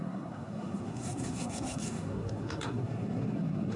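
Soft rubbing and handling sounds from makeup being worked on and things being handled close to the microphone, with a single click a little before three seconds in, over a steady low hum.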